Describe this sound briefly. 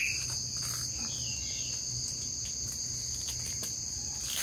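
Steady chorus of insects in rural garden undergrowth.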